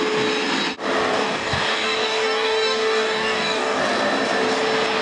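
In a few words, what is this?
carpet cleaner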